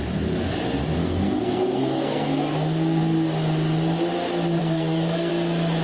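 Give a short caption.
Golen 4.6-litre stroker build of the Jeep inline-six running on an engine dynamometer.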